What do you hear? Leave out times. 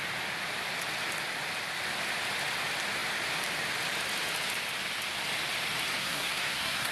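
Hailstorm at its peak: dense hail and heavy rain falling on the ground, cars and trees, making a loud, steady hiss.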